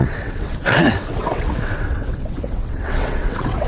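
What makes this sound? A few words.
boat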